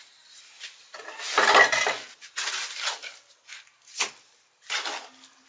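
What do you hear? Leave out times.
Metal pieces clattering, clanking and scraping in irregular bursts, as when stove parts are handled and worked.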